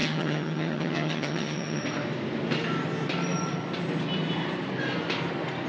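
Steady mechanical rumble with short, thin, high squealing tones now and then.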